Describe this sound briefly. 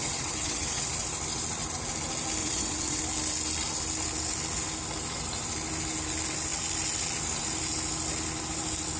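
A fire hose spraying water onto a burnt truck cab, a steady hiss, over an engine running steadily underneath.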